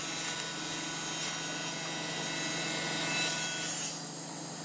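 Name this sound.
table saw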